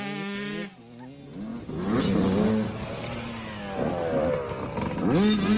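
Youth dirt bike engines revving up and down as riders accelerate along a dirt trail. The pitch rises sharply about one and a half seconds in and again near the end.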